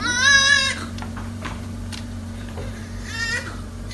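Newborn baby crying: one loud wail of about a second near the start that rises in pitch and then holds, and a shorter, quieter cry about three seconds in.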